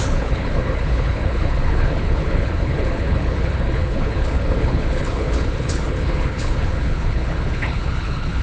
MRT station platforms, Wait for the first train, Sony PCM D50 + Soundman OKM II